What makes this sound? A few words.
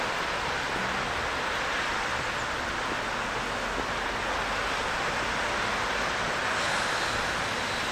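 ambient noise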